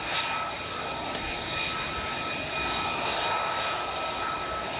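F-35A Lightning II's single Pratt & Whitney F135 turbofan running at low power as the jet rolls out along the runway after landing: a steady jet whine with several high held tones over a rushing noise.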